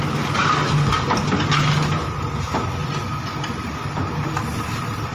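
JCB backhoe loader's diesel engine running steadily as its bucket works in brick rubble from a demolished wall, with a few short knocks.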